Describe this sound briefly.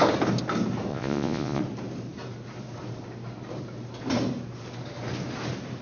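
Candlepin bowling alley sounds.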